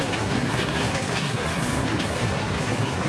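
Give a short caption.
Tram running along the track, heard from inside the driver's cab: a steady rumble of wheels on rails and running gear, with a few faint ticks.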